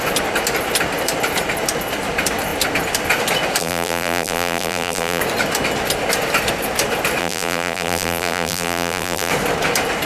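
R42 subway train running along an elevated line, heard from inside the lead car: a steady rumble of wheels and motors with frequent irregular clicks and clatter of wheels over the rail joints.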